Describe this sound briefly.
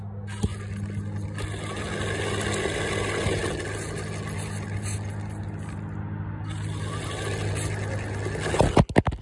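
Small battery-electric four-wheel-drive RC truck driving over dirt in several passes: its motor whines up and down while the tyres scrape and kick up dirt.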